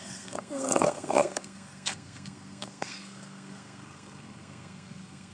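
A few faint sharp clicks and rustles from a phone being handled and moved while filming, over a faint steady low hum.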